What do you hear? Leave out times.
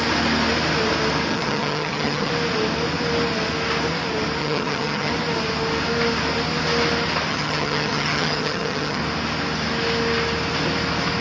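CAT 340F UHD demolition excavator with its Cat C9.3 diesel running hard under working load, with a steady whine that wavers slightly in pitch. Scattered crunching of masonry comes from the long-front attachment breaking into the building.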